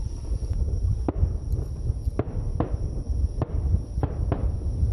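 Aerial firework shells of a starmine bursting: about six sharp booms, irregularly spaced, from about a second in to near the end, over a steady low rumble.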